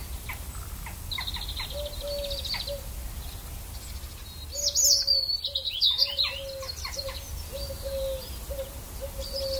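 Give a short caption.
Birdsong: several birds chirping and trilling over a steady low rumble.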